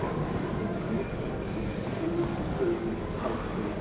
Bristol Temple Meads Station Entrance
City of Bristol, UK, 13 March 2003, ~12:00